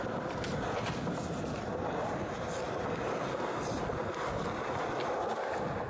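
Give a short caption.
Skateboard wheels rolling over smooth concrete.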